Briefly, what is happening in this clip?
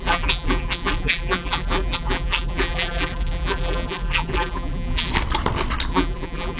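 A person chewing a mouthful of crunchy vegetable salad and pickled radish close to the microphone: many quick, irregular crisp crunches and mouth clicks over a steady low hum.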